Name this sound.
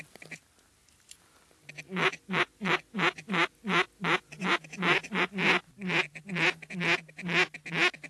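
duck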